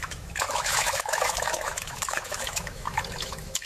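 Water sloshing and splashing as a hand stirs and gropes through a basin of foamy water, loudest from about half a second to two seconds in.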